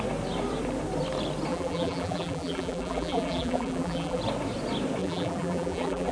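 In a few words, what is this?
bird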